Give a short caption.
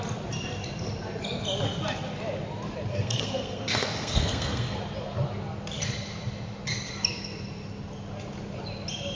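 Badminton play echoing in a large sports hall: sharp, irregular clicks of rackets striking shuttlecocks, short high squeaks of court shoes on the wooden floor, and a background murmur of many voices.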